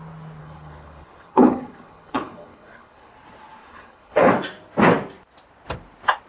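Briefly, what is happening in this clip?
Sharp knocks and clicks of hard plastic dust-extraction hose ends and pipe fittings being handled and pushed together, in a string of separate strikes.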